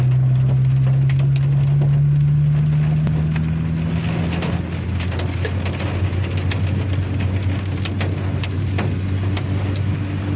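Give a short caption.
Rain and hailstones hitting a car's roof and windshield as many sharp separate ticks, heard from inside the cabin over the car's engine hum, which rises slowly in pitch.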